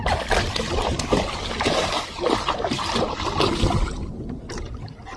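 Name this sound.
splashing water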